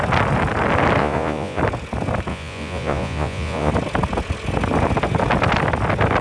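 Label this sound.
tractor engine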